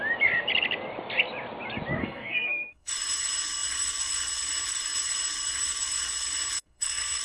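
Birds chirping over outdoor ambience for about three seconds. Then an abrupt switch to an electric school bell ringing steadily, with a short break about a second before the end.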